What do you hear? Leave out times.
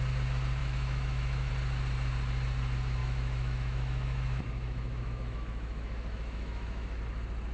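Truck engine idling steadily.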